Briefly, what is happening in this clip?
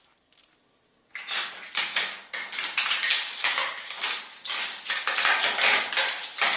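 Hands tossing and mixing seasoned cubes of raw meat on a large metal tray.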